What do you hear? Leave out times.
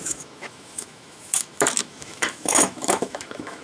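Antique French aluminium handcuff's toothed bow being swung through the lock case, its teeth ratcheting past the lock pawl in about six quick runs of clicks with faint scraping between them. It sounds very rough and stiff.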